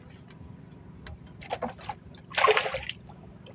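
Water splashing briefly: a small splash about one and a half seconds in, then a louder one lasting about half a second, with faint scattered clicks and knocks around them.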